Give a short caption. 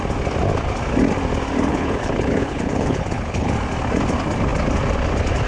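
Two-stroke enduro motorcycle engine being ridden hard over a rough forest trail, the throttle constantly opening and closing so the revs rise and fall, heard from on the bike.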